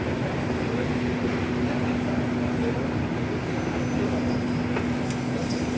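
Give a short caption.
Steady hum of an electric train: an even rumble with a constant low tone that holds unchanged.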